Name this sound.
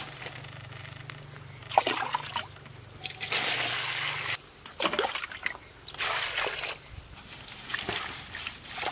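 water splashing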